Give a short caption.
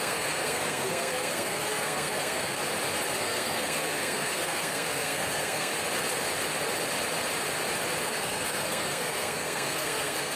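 Heavy rain hammering on a corrugated tin roof, a dense, steady patter of drops on the metal.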